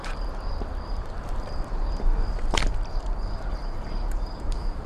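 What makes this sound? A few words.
insect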